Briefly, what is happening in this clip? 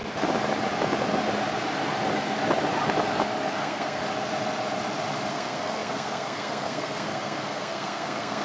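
Fire engine's engine running steadily, a constant hum with a few held tones over a wash of noise.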